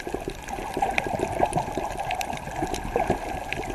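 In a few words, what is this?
water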